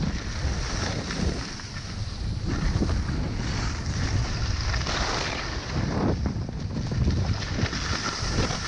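Wind buffeting the microphone of a skier's helmet camera during a fast downhill run, with the hiss and scrape of skis over snow swelling and fading with the turns.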